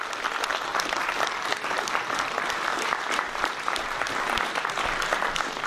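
Concert audience applauding steadily: many hands clapping at once.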